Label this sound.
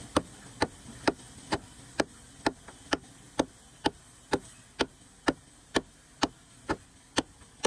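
hammer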